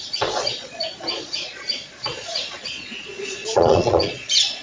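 Chalk tapping and scraping faintly on a blackboard as numbers are written, with small birds chirping faintly in the background and one louder short noise about four seconds in.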